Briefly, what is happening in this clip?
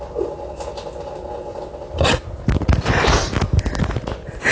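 A few sharp knocks and rustles of movement.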